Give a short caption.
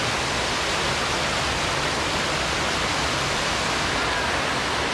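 Rushing mountain creek: white water pouring over rocks below a log crossing, a loud, steady rush.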